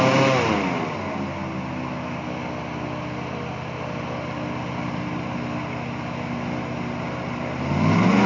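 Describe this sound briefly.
Airboat engine and propeller idling.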